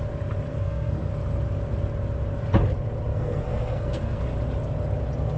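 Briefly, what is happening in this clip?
Boat engine running steadily.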